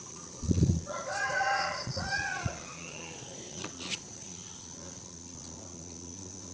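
A rooster crowing: one long call in two parts, starting about half a second in, over a steady high insect whine. A dull thump comes just before the crow, and a sharp click about three and a half seconds in.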